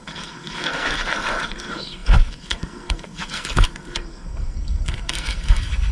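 Handling noise on the camera: a sleeve rustling against it, with two loud sharp knocks and a few lighter clicks as the arm brushes past.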